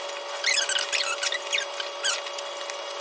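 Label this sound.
pillowcase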